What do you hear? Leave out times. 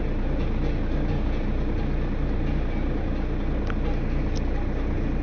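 Mercedes-Benz Citaro Facelift city bus engine running steadily at an even low note, with no revving.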